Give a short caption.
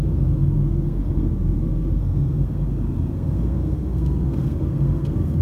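Car driving on a highway, heard from inside the cabin: a steady low rumble of road and engine noise.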